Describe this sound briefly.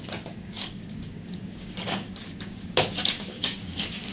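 Papers and packaging being handled at a table by gloved hands.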